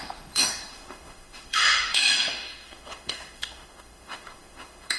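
A metal spoon clinking and scraping against a ceramic plate while scooping food. There are several sharp clinks that ring briefly: a few in the first two and a half seconds and one more near the end, with lighter taps between.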